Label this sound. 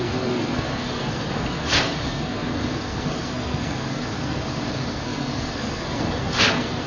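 concrete pump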